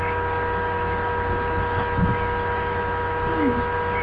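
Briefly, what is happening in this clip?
Steady electrical hum with several thin constant tones, the line noise of a webcam microphone recording a quiet room. A few faint, brief vocal sounds rise out of it.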